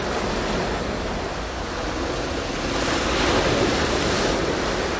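Small waves washing on the shore, one wave swelling louder about three seconds in.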